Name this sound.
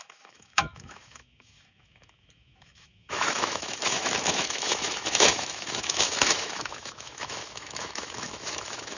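plastic packet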